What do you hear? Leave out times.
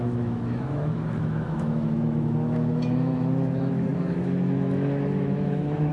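Race cars' engines on the circuit, several at once, revving up and falling away through the gears as they lap.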